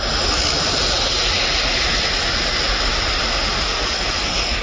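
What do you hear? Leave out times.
Handheld laser welding gun welding 1 mm stainless steel, giving a loud, steady hiss with a few high whistling tones.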